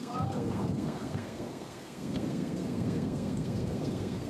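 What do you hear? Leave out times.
Thunder rumbling in rolling waves.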